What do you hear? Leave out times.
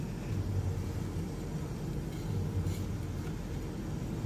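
A metal fork clinking lightly a couple of times against a wok of simmering trout on a camp stove, over a steady low rumble.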